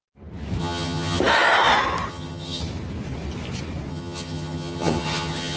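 A woman sighing once, a short breathy exhale about one and a half seconds in, with a fainter breath later, over faint room tone.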